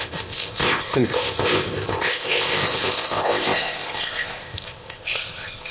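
Metal scoop scraping and crunching through hot embers and charcoal in a steel fire box, with sharp metal clinks. Near the end the embers are tipped onto the lid of a cast-iron camp oven to heat it from above.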